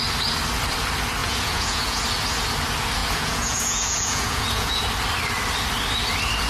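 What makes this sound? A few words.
rain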